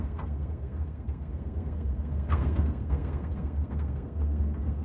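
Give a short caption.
Steady low rumble of a car driving along a road, with a few faint knocks now and then.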